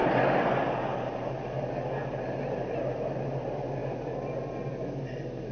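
A live audience laughing, loudest about half a second in and slowly dying down, with a steady low hum from the old cassette recording underneath.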